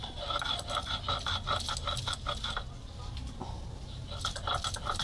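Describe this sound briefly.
Stone roller being pushed back and forth over soaked red lentils on a wooden board, grinding them coarse.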